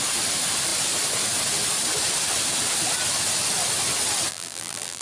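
Steady rushing noise of a fast mountain river pouring over rocks below a waterfall, a continuous hiss of white water.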